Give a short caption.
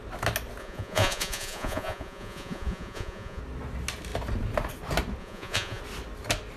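Plastic snap-fit clips of an HP Notebook 15-ba014nr's bottom case clicking loose as the cover is worked free and lifted off, with irregular handling knocks in between.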